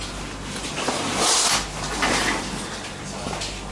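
Steady low hum of an electric commuter train, heard inside the carriage, with a short, loud hiss about one and a half seconds in.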